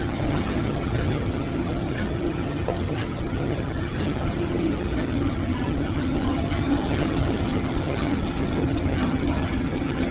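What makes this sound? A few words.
pocket watch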